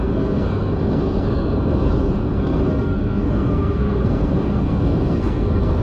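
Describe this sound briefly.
Freight train rolling past on the rails, a steady, loud rumble of cars and wheels that neither builds nor fades.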